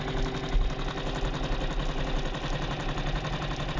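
Mercury 6 hp four-stroke single-cylinder outboard engine running with a rapid, even popping exhaust beat.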